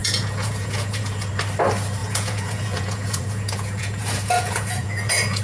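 Metal pots, plates and utensils clinking and clattering in a few separate knocks, the loudest about one and a half seconds in with a short ring, over a steady low hum.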